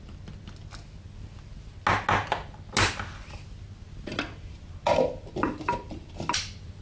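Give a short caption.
Electric mini chopper grinding whole spices for a dry cure. A series of knocks and taps comes first.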